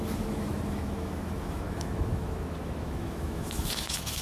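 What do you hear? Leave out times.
Steady low engine drone from a motor running nearby.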